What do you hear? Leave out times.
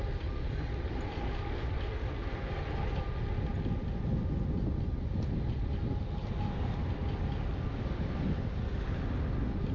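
Wind rushing over a bike-mounted action camera's microphone while riding an e-bike.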